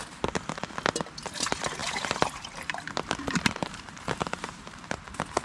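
Heavy rain dripping onto a tarp overhead: irregular sharp ticks of single drops over a steady hiss of rain. Partway through comes a denser hiss and clatter as a camp stove is lit and a pot is set on it.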